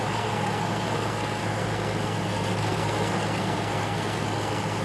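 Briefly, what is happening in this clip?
Fortschritt ZT 303 tractor's four-cylinder diesel engine running at a steady, unchanging speed while the tractor drives along, heard loud from inside the cab.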